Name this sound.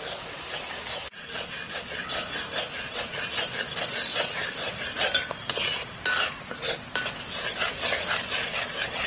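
stirring spoon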